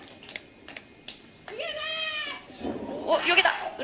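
Two drawn-out, high-pitched vocal cries with sliding pitch, about two seconds and three and a half seconds in, the second louder, after a few faint knocks.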